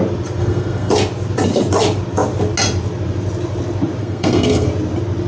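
Metal cooking vessels clanking and knocking as they are lifted off and set down on a gas stove's pan supports: a run of knocks through the middle, the loudest just before two and a half seconds in, and another clatter near the end.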